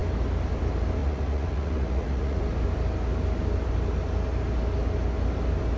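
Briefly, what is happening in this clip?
Heavy shipyard machinery running.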